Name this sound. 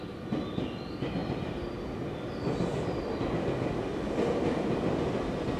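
train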